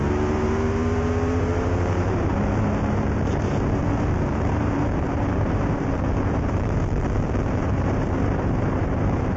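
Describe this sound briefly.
Sport motorcycle engine pulling hard through the gears.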